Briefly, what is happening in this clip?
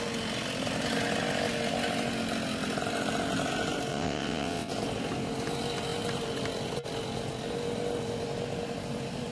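A small engine running steadily at an even pitch.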